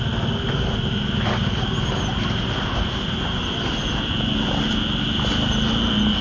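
Crickets trilling steadily, faint, over a low rumble, with a few soft clicks and rustles of footsteps through weeds.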